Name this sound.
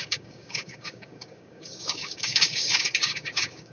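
paper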